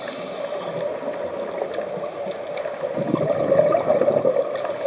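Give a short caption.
Scuba diver breathing through a regulator: a hissing inhale.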